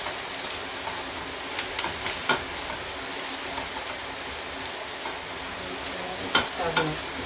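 Food sizzling in oil in a frying pan, a steady hiss, with a few sharp clicks about two seconds in and again near the end.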